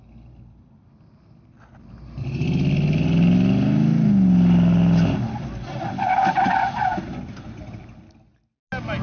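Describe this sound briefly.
Engine of an orange 1976 Chevrolet C10 squarebody pickup revving and pulling as the truck drives.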